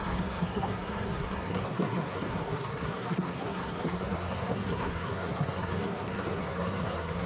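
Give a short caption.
Shallow stream running over rocks and pebbles, a steady, even sound of flowing water.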